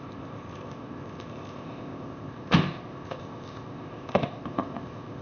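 A few short, sharp knocks of a chef's knife and raw chicken breast on a plastic cutting board, the loudest about two and a half seconds in, with a couple more near the end, over a faint steady hum.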